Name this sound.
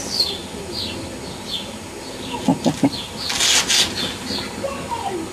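birds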